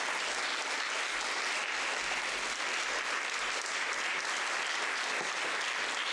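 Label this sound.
applause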